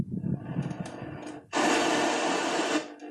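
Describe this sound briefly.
East German 1355.AA civil-defence tube radio (Rundspruchempfänger) playing through its speaker as its tuning knob is turned.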